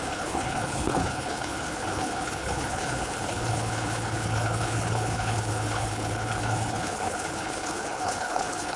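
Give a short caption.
Chicken and carrot curry simmering in a pot, a faint, steady bubbling sizzle.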